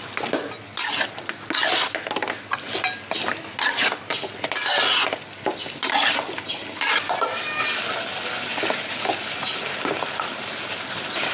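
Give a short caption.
Metal spatula scraping and knocking against a steel wok as sauced pork ribs are stir-fried.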